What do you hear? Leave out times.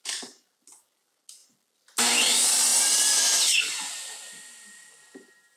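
Electric miter saw cutting through a length of wooden baseboard trim.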